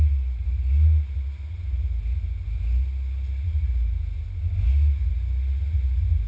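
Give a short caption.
Wind buffeting an action camera's microphone: an uneven low rumble that swells and dips, with little else heard.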